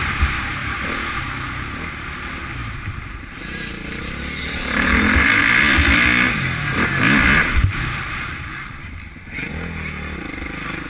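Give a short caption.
Motocross bike engine revving hard and easing off in repeated surges as the throttle is opened and shut, heard from a helmet-mounted camera.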